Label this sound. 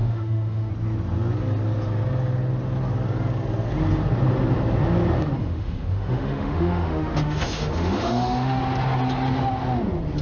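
boat engine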